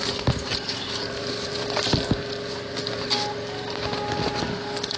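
Metal chain rattling and a padlock clicking as a wooden gate is chained and locked, with several sharp knocks against the gate.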